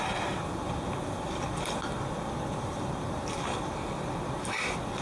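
A foil-lined plastic snack bag crinkling a few times, faint and sparse, with a louder crinkle about four and a half seconds in.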